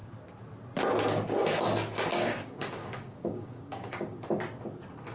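Handling noise from a mains power adapter and its cord being picked up and unwound on a wooden tabletop. A sharp knock comes at the start, a cluster of clattering knocks about half a second in, then scattered light clicks.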